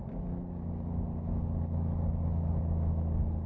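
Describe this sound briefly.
Semi truck's diesel engine running at highway speed over road noise.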